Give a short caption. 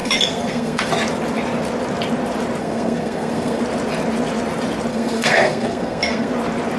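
Metal spoon clinking and scraping against a pan and serving dish while the pork steak and its sauce are served: a few scattered clinks.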